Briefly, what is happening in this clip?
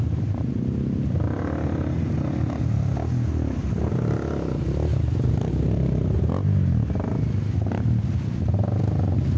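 Trail motorcycle engines running as several dirt bikes are ridden through a shallow, rocky river.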